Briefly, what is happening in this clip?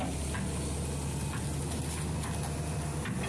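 Diesel engine of a Caterpillar tracked excavator running steadily with a constant low drone, with scattered light clicks over it.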